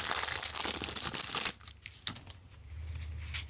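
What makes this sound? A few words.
card pack wrapper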